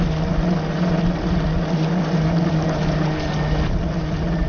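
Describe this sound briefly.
Electric RC jet boat motor and jet pump whining at a steady pitch over rushing, splashing water.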